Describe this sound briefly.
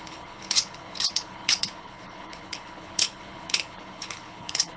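Hobby knife blade scraping and shaving plastic model kit parts to clean them up: a series of short, sharp scrapes at irregular intervals.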